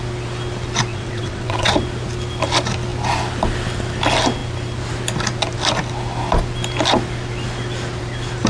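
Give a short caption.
Saw chain links clicking and rattling as the chain is handled and repositioned in the sharpener's vise, a scatter of small irregular clicks over a steady low hum.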